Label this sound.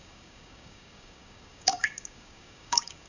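water drops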